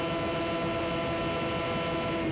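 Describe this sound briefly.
Onboard sound of a 1970 Chevron B17's 1000cc Formula 3 'screamer' engine at racing revs. The engine holds a high, steady note.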